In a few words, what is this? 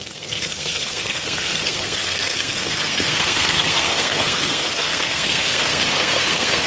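pouring water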